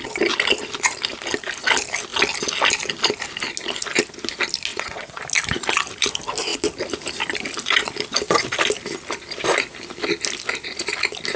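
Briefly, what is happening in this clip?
Close-miked chewing and biting: a man eating green beans, Swedish meatballs and egg noodles with gravy, with dense short clicks and mouth noises throughout.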